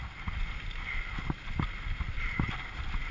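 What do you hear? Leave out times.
Mountain bike riding fast down a dirt trail: low wind buffeting on the microphone and tyre rumble, with frequent clicks and knocks as the bike rattles over bumps.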